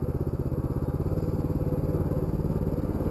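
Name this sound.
motorcycle engine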